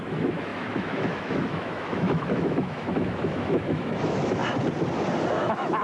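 Wind buffeting the microphone over a continuous rush of water from a boat under way at sea.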